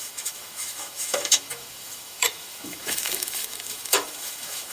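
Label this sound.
ratchet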